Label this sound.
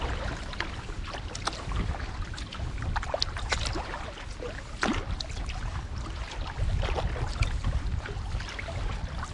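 wind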